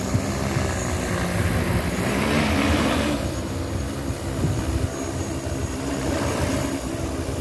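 Propellers and motors of a 20-litre agricultural spraying drone hovering low, giving a steady multi-tone drone with hiss; the rotor noise swells briefly with more hiss about two and a half seconds in.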